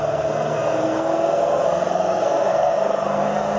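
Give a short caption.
2002 Corvette Z06's LS6 V8 running on a chassis dynamometer during tuning, with the engine and rollers climbing slowly in pitch through a long pull.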